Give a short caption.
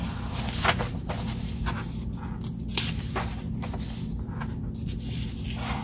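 Paper pages of a paperback picture book rustling and sliding under the hands as they are turned and smoothed flat.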